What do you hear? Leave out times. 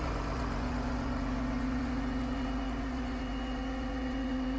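Kenworth septic truck's diesel engine and its NVE Challenger Pro Pak vacuum blower running together.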